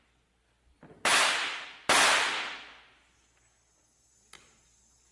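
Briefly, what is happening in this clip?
Three loud, sharp cracks.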